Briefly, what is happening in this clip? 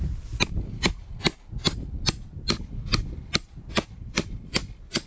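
Claw hammer striking a wooden fence post, fixing barbed wire to it.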